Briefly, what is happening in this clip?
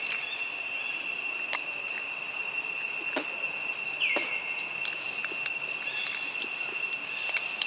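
Steady, high-pitched drone of insects, unbroken and even in pitch, with a few short clicks and two brief falling chirps over it.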